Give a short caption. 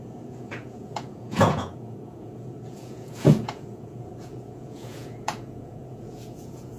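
Scattered household knocks and clunks at uneven intervals.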